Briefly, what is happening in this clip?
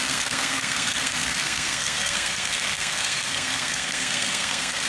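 Two N scale model trains running on the layout, a Kato SD40-2 diesel pulling freight cars and a passenger train on the next track: a steady, light rattle of small wheels on rail and running motors, with faint clicks.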